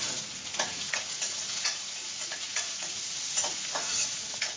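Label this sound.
frying onions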